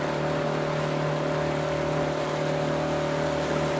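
Motorboat engine running steadily at cruising speed, a constant drone with a steady hum, as the boat moves along the river.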